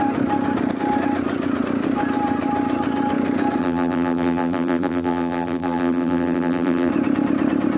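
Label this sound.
dirt bike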